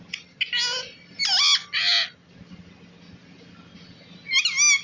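Rose-ringed parakeet making shrill, pitch-bending calls: three in quick succession in the first half, then one more about four and a half seconds in.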